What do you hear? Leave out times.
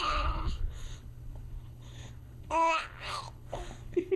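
Baby babbling and squealing.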